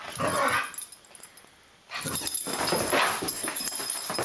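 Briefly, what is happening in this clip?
Greyhound squealing and whining in excited play.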